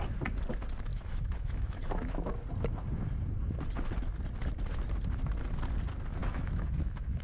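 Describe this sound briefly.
Wind buffeting the microphone at speed, with the continuous rattle and crunch of a mountain bike's tyres and frame over loose rocks and gravel.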